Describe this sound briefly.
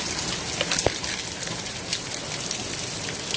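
Steady rain falling, with close raindrop ticks, and a Blue Bay Shepherd chewing on a large whole raw fish.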